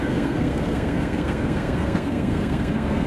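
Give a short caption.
Passenger coaches of a diesel-hauled train rolling past at low speed, a steady rumble with scattered sharp clicks from the wheels over the track.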